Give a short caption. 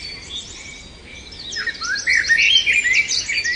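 Recorded birdsong: several birds singing and calling over one another.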